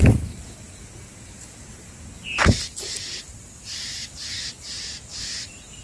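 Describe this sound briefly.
Tailorbird nestlings begging at the nest.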